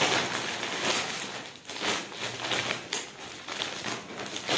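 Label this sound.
plastic bag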